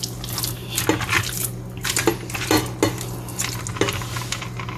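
Marinated chicken pieces being handled in a stainless steel bowl and loaded onto a rotisserie spit: about five light metallic clinks and knocks, the loudest a little under three seconds in, with soft squelching of the wet meat.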